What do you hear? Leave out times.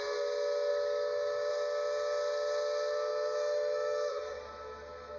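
Steam whistle of a historic paddle steamer.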